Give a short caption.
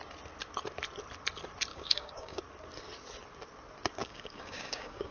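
Someone chewing and gnawing on duck feet: irregular small sharp clicks and crunches of teeth on bone and cartilage.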